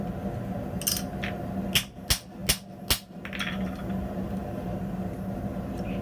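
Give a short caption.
Hammer blows on a hand-held top tool set on red-hot steel over a steel block.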